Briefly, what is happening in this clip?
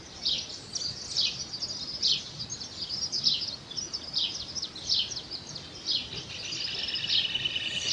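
Wild birds chirping in trees.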